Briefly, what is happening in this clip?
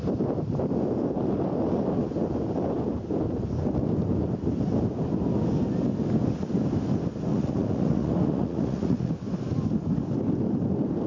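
Wind buffeting the microphone over surf breaking on the shore, loud and steady throughout.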